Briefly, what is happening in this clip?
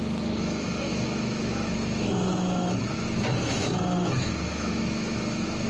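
Paper plate making machine running with a steady hum.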